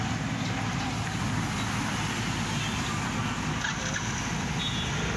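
Hyundai 140LC-9 crawler excavator's diesel engine running steadily while its arm moves.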